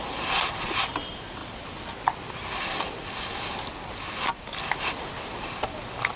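A handful of sharp, irregular clicks and light knocks from a baitcasting rod and reel being handled after a cast, over faint hiss. The loudest click comes about four and a half seconds in.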